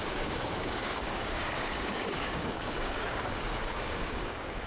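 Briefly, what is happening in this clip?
Ocean surf washing and splashing over shoreline rocks, a steady rushing sound.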